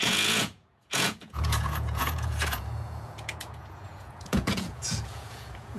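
Ryobi cordless impact driver driving a screw into a plywood panel: a couple of short scuffing bursts, then the driver runs steadily for about three seconds and stops, followed by a sharp knock.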